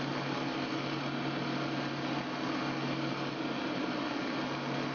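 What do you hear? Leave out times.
Small belt grinder's motor running steadily while a steel blade is ground against the abrasive belt, a dense grinding hiss over a low steady hum.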